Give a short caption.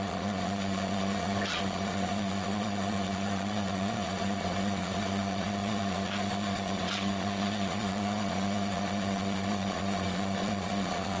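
Small electric rod-turning motor running with a steady low hum, turning the rod blank while its epoxy is warmed. A few faint clicks come now and then.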